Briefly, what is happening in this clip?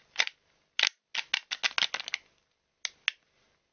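Foil lid of a plastic dessert cup being peeled back.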